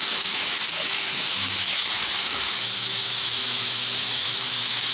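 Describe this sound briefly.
Slices of hanwoo beef sizzling on a hot ridged grill pan over a portable gas burner.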